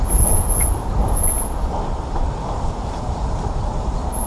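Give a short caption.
Wind buffeting the camera microphone and the rattle of a mountain bike riding a dirt trail.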